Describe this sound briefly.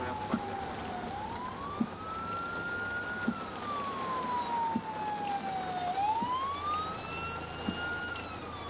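Emergency vehicle siren wailing, heard from inside a car.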